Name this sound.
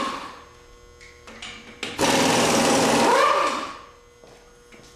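impact wrench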